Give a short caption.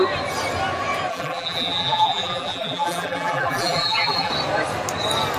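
Busy wrestling-tournament hall ambience.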